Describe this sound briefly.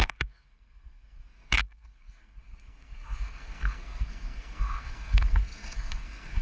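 Flooded whitewater rushing and churning close around a kayak as it runs rapids.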